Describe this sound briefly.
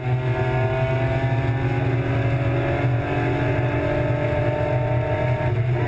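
BMW E36 325's M50 straight-six race engine at full load, heard from inside the cabin.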